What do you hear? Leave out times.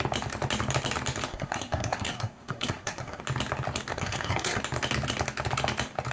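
Fast, continuous typing on an HHKB Pro 1 keyboard with stock Topre electrostatic capacitive switches: a dense, unbroken run of keystrokes.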